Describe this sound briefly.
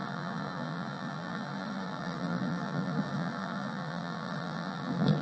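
Steady low rumbling background noise.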